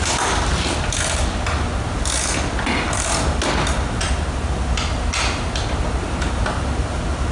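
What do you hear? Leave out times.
Ratchet wrench clicking, faint.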